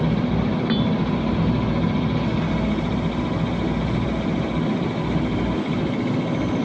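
CNC lathe's steady machine hum, with a single short click about half a second in.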